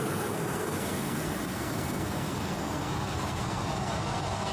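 Steady rush of engine, propeller and air noise heard inside the cabin of a small propeller airplane as it lands and rolls along the airstrip.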